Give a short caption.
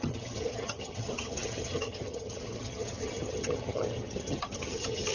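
Metal kitchen utensils clinking and scraping against a pot: many small sharp clicks scattered throughout, over a steady low hum.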